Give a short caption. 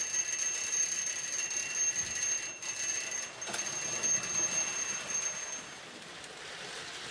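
Lionel O gauge toy trains running on metal track, a rolling rattle that swells and fades as they pass.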